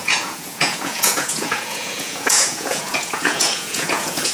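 Dogs chewing dried pig's ears: faint, irregular crunching and cracking, with one louder crack about two and a half seconds in.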